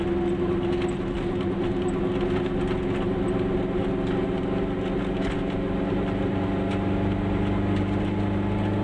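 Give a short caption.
A car's engine running as it drives slowly, heard from inside the cabin with road noise.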